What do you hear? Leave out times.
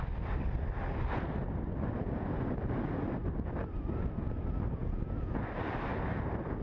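Wind buffeting a small action-camera microphone on a longboard racing downhill at speed, mixed with the rolling roar of the urethane wheels on asphalt. It is loud and steady.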